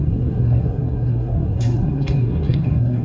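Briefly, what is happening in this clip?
A person chewing and sucking sauce off her fingers while eating pork neck bones, with a few soft wet smacks, over a steady low hum.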